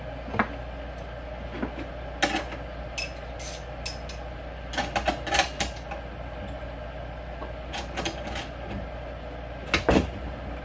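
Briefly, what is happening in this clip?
Hand tools and metal axle hardware clinking and clicking while the rear axle bolt of an Earthway garden seeder is tightened: scattered sharp metallic clicks, some in quick clusters, over a steady background hum.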